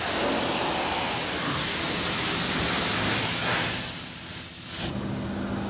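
High-pressure wash wand at a self-service car wash spraying water: a loud, steady hiss that cuts off about four and a half seconds in, leaving a low steady hum.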